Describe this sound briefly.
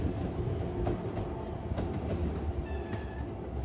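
JR Kyushu 415-series electric train pulling into the platform, its wheels rumbling and rattling over the rails.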